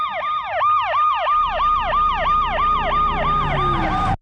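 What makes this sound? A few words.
siren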